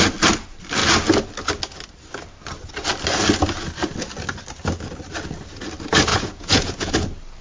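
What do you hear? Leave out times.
A cardboard box and a stack of sanding discs being handled: irregular rustling, scraping and light knocks as the discs are pulled from the box and pressed into a plastic holder.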